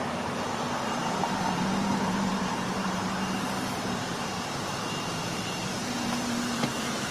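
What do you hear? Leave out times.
Passing road traffic: the tyre and engine noise of cars swells and fades a couple of times over a steady low hum.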